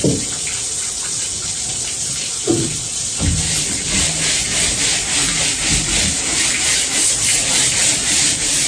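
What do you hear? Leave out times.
Water running from a garden hose in a steady hiss, with a few knocks, while a cutting board is washed down after filleting fish.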